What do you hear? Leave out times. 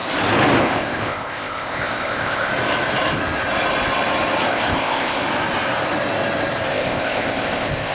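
GM 305 cubic-inch (5.0 L) four-barrel V8 idling steadily, heard over the open engine bay.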